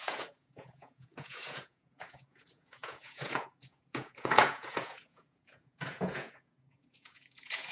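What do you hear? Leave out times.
Trading card pack wrappers being torn open and crinkled, with cards handled between the tears: a run of short, irregular ripping and rustling sounds.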